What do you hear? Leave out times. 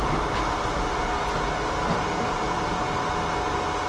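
Flat steel plates and small steel parts clinking, scraping and sliding as they are handled on cardboard.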